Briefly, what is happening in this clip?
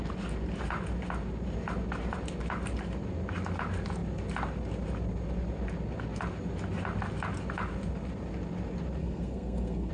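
Scottish terrier nosing through a plastic treat puzzle toy.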